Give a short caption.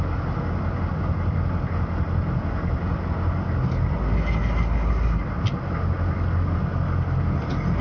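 Humvee's diesel V8 engine running as the truck drives, its low rumble changing level in steps.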